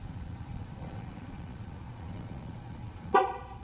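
2012 GMC Yukon XL's horn giving one short chirp near the end, over a low steady background hum: the truck's confirmation that TPMS learn mode has been entered.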